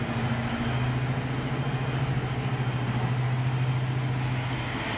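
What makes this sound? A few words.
diesel locomotive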